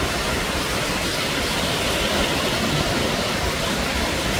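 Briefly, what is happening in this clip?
Surf: small waves breaking and washing up a sandy shore in a steady rush of water, with wind rumbling on the microphone.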